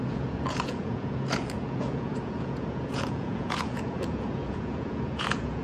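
Raw green bell pepper being bitten and chewed: several short, crisp crunches at irregular intervals over a faint steady hiss.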